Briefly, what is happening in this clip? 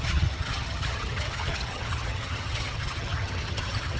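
Wind buffeting a phone's microphone.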